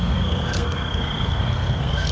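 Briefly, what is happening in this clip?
Outdoor ambience.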